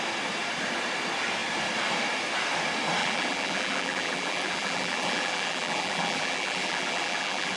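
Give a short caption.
Long-distance express train of Mk4 coaches running along the platform: a loud, steady rush of wheels on rail with a high whine.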